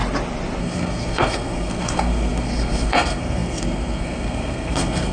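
Kitchen knife slicing red bell pepper on a plastic cutting board: about six sharp, irregularly spaced knocks of the blade on the board, the loudest about a second and a half and three seconds in.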